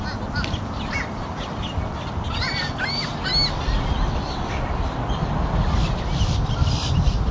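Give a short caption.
Gulls calling from a flock.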